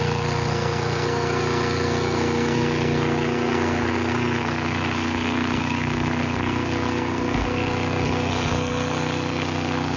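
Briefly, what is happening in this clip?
Mega mud truck's engine running hard at steady revs as it pushes through deep mud on tractor-tread tires.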